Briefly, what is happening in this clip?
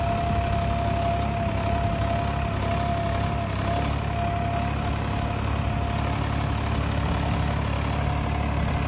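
Swaraj 963 FE tractor's diesel engine running steadily while working a field with a mounted plough, with a steady whine over the engine note.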